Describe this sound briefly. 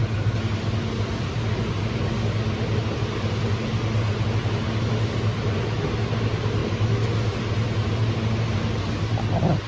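SEPTA Silverliner V electric multiple-unit train pulling out of an underground station platform and passing close by.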